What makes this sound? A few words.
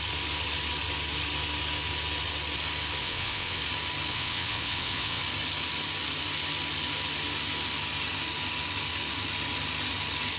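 drill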